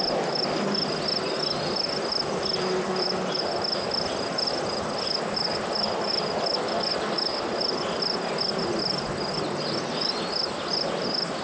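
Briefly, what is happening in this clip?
Insects chirping in an even, rapid train of high-pitched pulses.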